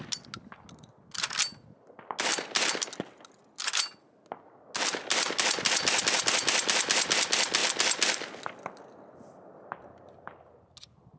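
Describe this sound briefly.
Typhoon Defense F12 semi-automatic 12-gauge shotgun firing birdshot rapidly, shot after shot, from a 20-round drum.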